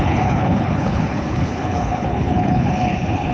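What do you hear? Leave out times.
Airbus A319 jet passing overhead in its climb: a steady engine rumble with thin whistling tones over it, the whistle of the fuel over-pressure protector (FOPP) vent cavities under the wings that A320-family jets are known for.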